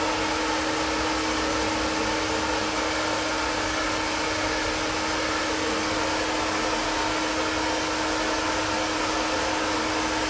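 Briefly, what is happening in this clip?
Handheld Prife iTeraCare terahertz health blower running steadily: a hair-dryer-like fan whirr with a steady hum.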